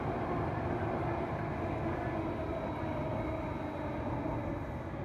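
Singapore MRT Circle Line train running through an underground tunnel, heard from inside the front carriage: a steady rumble of wheels on rail with a faint whine, easing slightly toward the end.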